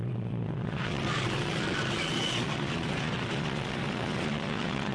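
Pontiac 350 (5.7 L) V8 of a 1973 Pontiac Ventura running loud at steady revs during a burnout, with the rear tire spinning and smoking.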